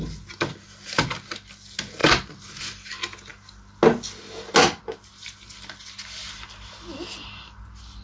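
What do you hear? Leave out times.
Sharp clicks as the plastic tool case and hobby knife are handled.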